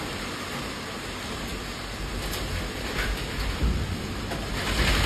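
Heavy wind-driven rain in a violent windstorm: a steady rushing roar over a low rumble, with gusts swelling louder about three and a half seconds in and again near the end.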